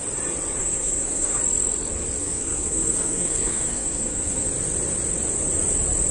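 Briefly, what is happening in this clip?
Crickets or bush crickets chirring in a steady, unbroken high-pitched chorus from the grass.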